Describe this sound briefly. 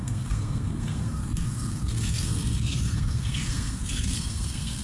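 Low, steady rumble of wind on a phone's microphone.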